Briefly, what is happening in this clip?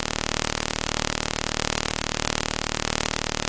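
Steady, even hiss of static that does not change at all, with no distinct events in it.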